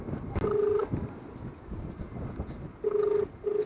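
Mobile phone ringback tone heard through the phone's speaker while an outgoing call waits to be answered: a short steady beep about half a second in, then a quick pair of beeps near the end.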